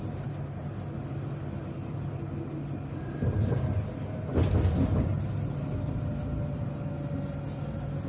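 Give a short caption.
Alstom Citadis tram running at speed, heard from the driver's cab: a steady low hum and rumble of motors and wheels on rail.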